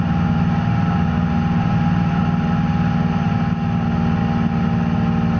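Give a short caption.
Cessna 172's piston engine and propeller running at a steady power setting in flight, heard from inside the cabin as a loud, even drone that doesn't change.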